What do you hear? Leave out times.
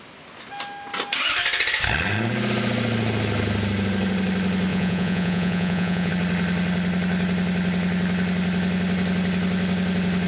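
Lexus SC 400's 1UZ-FE V8 starting and settling into a steady idle through an aftermarket exhaust with a cutout.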